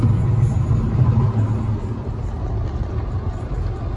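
Road noise inside a moving car's cabin: a steady low rumble of tyres and engine.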